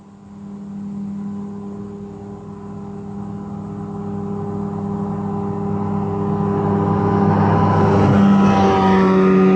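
Speedboat engine running at speed as the boat approaches, growing steadily louder. Its pitch dips slightly as it passes close by, about eight and a half seconds in.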